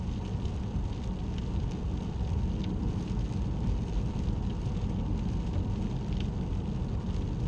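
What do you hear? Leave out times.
Steady road and tyre noise heard from inside a car moving at freeway speed on wet pavement, with rain hitting the windshield as scattered small ticks.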